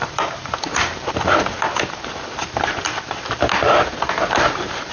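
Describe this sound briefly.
Plastic side cover being pressed and snapped onto the battery pod of a Schuberth C4 helmet: a handful of sharp clicks scattered among soft handling and rubbing noise.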